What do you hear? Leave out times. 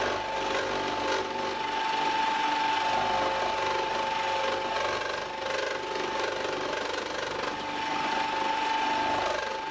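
Milling machine running.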